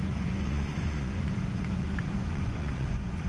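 Steady low machine hum, even in level throughout, with a few faint ticks about halfway through.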